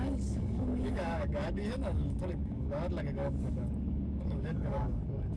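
Steady low rumble of a car driving, heard from inside the cabin, with a voice talking over it at intervals.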